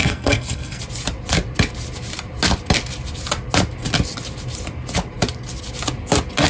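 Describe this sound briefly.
A deck of oracle cards being shuffled by hand.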